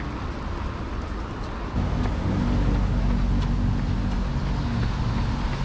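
Street traffic noise, with a nearby vehicle engine humming loudly and steadily, low in pitch, from about one and a half seconds in for several seconds before easing off.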